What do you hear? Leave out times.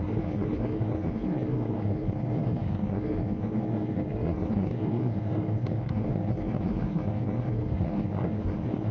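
Steady, loud, low cabin noise of an airliner on its landing approach, heard inside the cabin by the wing: the turbofan engine and rushing airflow, unchanging throughout.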